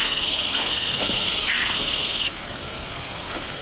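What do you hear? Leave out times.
A creek-side chorus.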